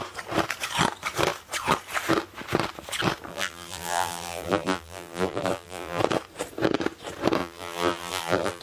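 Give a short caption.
A person biting and chewing mouthfuls of dry, crunchy shaved ice with red ice cubes, close to a clip-on microphone.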